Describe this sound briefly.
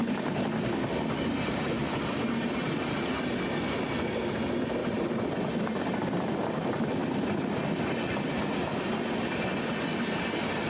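Passenger train coaches running past at speed on the near track: a steady, unbroken rolling rumble of steel wheels on the rails.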